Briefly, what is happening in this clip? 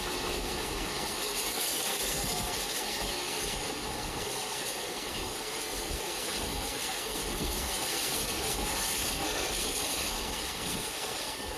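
Indian Railways ICF passenger coach running at speed: a steady, loud rumble, with the wheels clattering irregularly over the rail joints.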